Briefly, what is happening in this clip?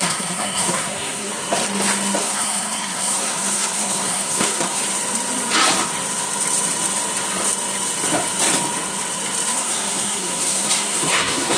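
Interlocking brick-making machine running.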